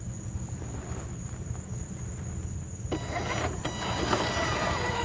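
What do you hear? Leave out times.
Electric drive of an Axial SCX10 RC rock crawler whining faintly under throttle as it climbs a dirt pile.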